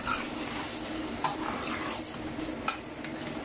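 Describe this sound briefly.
Chicken keema mince sizzling steadily in a stainless steel saucepan as a metal spoon stirs it.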